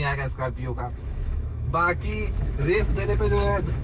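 A man's voice in short phrases over the steady low drone of a Mahindra Scorpio's mHawk diesel engine and road noise, heard inside the cabin while driving.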